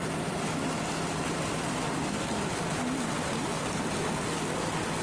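Steady rushing background noise with faint, distant crowd voices murmuring through it.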